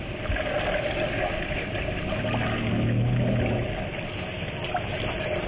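Small lake waves lapping and splashing against a kayak's hull, with a faint low hum for a second or two in the middle.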